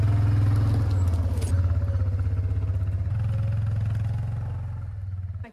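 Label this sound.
ATV engine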